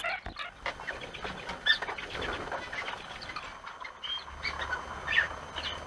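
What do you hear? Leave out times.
Scattered short bird chirps and whistles, with soft ticks and scratches from crested wood partridges pecking seed in a feed tray.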